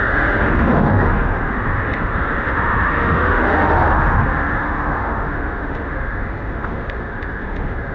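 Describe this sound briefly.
City street traffic: cars and heavy vehicles going by.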